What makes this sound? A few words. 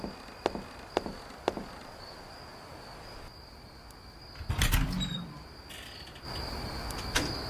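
footsteps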